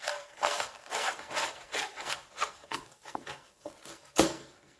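Stiff diamond painting canvas being rolled up by hand against a table: repeated rustling, scraping rubs, quite loud, with one sharp knock a little past four seconds in.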